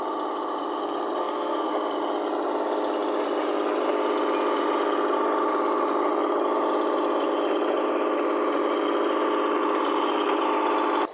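Garden-scale model of Rio Grande Southern Motor #1 running along the track, a steady mechanical hum of its drive that grows louder as it nears, then drops suddenly to a quieter level near the end.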